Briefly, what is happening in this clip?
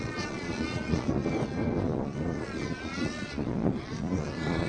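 Pulse-jet engine of a control-line speed model airplane running while held on the ground, a continuous buzz whose pitch wavers slowly up and down.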